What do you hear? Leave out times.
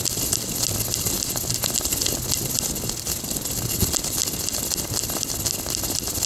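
Bicycle ride heard from a handlebar-mounted camera: a steady low rumble from the ride.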